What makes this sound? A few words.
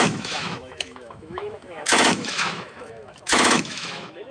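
machine gun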